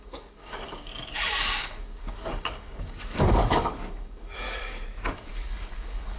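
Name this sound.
door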